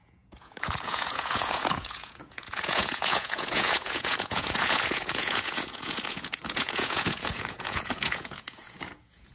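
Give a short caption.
Toy packaging being handled and opened: scattered clicks and clunks.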